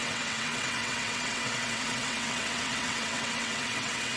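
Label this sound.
blender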